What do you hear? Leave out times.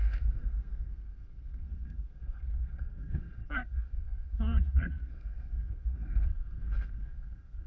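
Wind buffeting the microphone of a snowboarder's action camera, a steady low rumble, over the hiss and scrape of the snowboard sliding and carving through snow.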